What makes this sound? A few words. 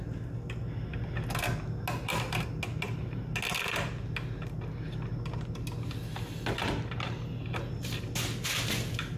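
cordless drill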